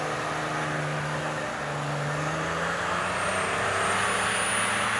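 Toyota Land Cruiser 80's engine running under load as it drives through deep snow, its note stepping up about two seconds in and rising a little toward the end, over a steady hiss of the tyres churning snow.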